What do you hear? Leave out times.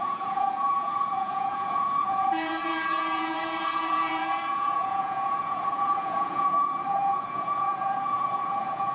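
Fire engines pulling out on an alarm: a diesel engine revs up.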